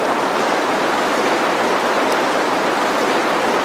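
Steady rush of river water flowing over rocky rapids.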